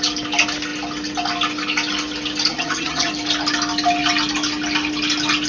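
Water dripping and trickling over a steady low hum, with many small quick drips and clicks.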